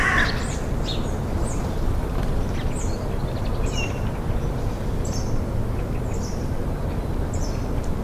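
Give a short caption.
A crow cawing, harsh calls mostly in pairs that come several times, over scattered high, thin chirps of small songbirds and a steady low rumble.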